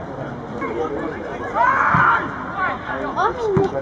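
Voices on and around a football pitch calling out and talking, indistinct, loudest about two seconds in and again in short bursts near the end.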